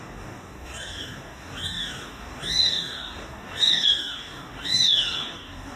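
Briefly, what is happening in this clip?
Newborn kitten mewing.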